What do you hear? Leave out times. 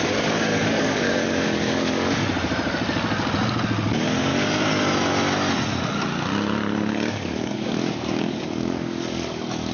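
ATV engines revving up and down repeatedly as quads climb and ride a steep dirt and snow hill, the pitch rising and falling with each throttle burst.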